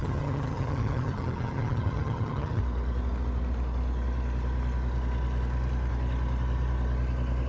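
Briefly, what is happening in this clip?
Engine running steadily with a deep, even throb.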